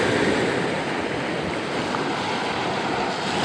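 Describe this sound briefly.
Small sea waves breaking and washing up a sandy shore.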